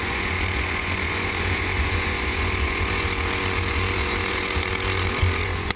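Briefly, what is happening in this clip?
Racing go-kart's engine running hard at speed, its pitch rising and falling slowly through the corners, with heavy wind rumble on the kart-mounted camera's microphone.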